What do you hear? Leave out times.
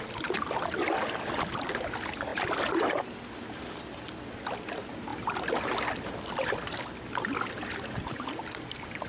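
Kayak paddling.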